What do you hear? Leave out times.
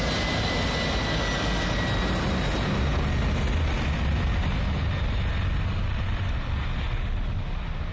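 Jet engines of a ULS Cargo Airbus A310 freighter at takeoff thrust during its takeoff roll.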